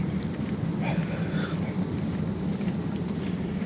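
Steady low background hum with faint, scattered light ticks.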